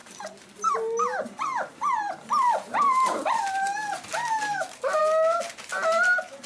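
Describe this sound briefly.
Five-week-old Boerboel puppies whining and yelping.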